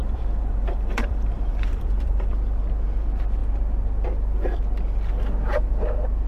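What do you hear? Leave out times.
Steady low rumble inside a car's cabin, with a few faint clicks and taps scattered through it.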